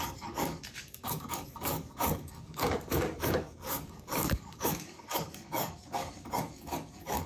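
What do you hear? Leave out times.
Kirschen 10-inch straight drawknife carving shavings off dry, dense hickory.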